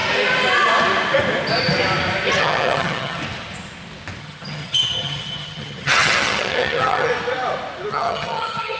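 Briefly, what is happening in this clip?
Several players' voices calling out in a large echoing sports hall, with balls bouncing on the court floor.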